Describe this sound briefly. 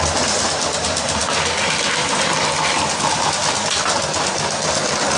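LEGO 7740 Inter-City train's 12-volt electric motor running, with a dense rapid rattle of the plastic wheels and carriages on the grey plastic track.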